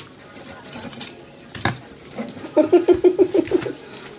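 A person's voice: a quick, loud run of about ten short pitched sounds in about a second, a little after the middle, preceded by a single sharp click.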